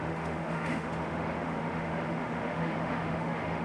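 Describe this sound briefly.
A car's engine and tyre road noise while cruising steadily on an open road: an even rush with a constant low hum.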